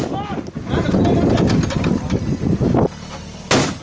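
Two gunshots, one right at the start and one about 3.7 s later, fired at an elephant stuck in a pit. The shooting is reported as deliberate, meant to kill.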